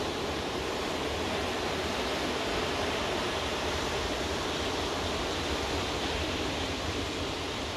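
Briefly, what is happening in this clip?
Ocean surf breaking and washing up a sandy beach: a steady rushing noise with a deep rumble underneath and no single crash standing out.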